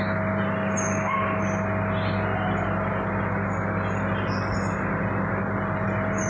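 Steady low hum and hiss of room tone, with a few faint, short, high chirps scattered through it.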